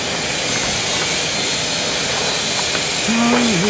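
Steady hiss of running workshop machinery. A short voice sound joins about three seconds in.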